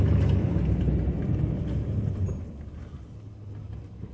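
Chevrolet Silverado pickup rolling slowly, heard from inside the cab as a low rumble of engine and tyres that eases off about two and a half seconds in.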